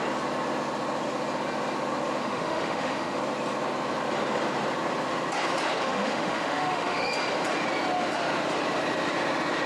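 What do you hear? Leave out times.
Local electric train pulling into the platform.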